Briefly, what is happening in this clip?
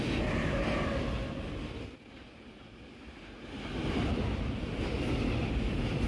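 A container freight train passing close by.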